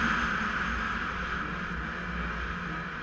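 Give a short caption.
Snowmobile engine running under way, its pitch rising and falling several times with the throttle, over a steady rushing noise.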